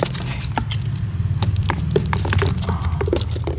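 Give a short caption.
Handling noise: rapid crackling and small clicks as an Invicta Pro Diver wristwatch with a metal bracelet, on its foam pillow, is turned in the hand and set down into its box. A low steady hum runs underneath.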